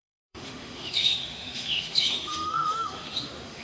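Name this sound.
bird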